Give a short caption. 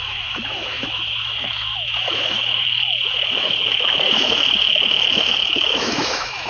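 A dense chorus of frogs calling over a pond filled by heavy rain.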